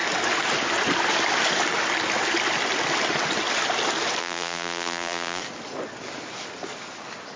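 Steady rush of running water from a stream, which drops away sharply about five and a half seconds in.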